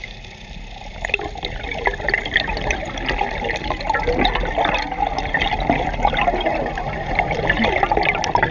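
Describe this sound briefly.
Scuba diver's regulator breathing, heard underwater through a mask-mounted camera: exhaled air bubbles out in three long, gurgling bursts, with quieter pauses between them for the inhalations.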